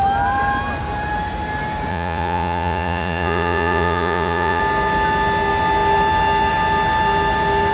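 Several fire sirens winding up together and settling into a long steady wail. About three seconds in, a lower steady horn-like tone joins them, over a constant rushing noise.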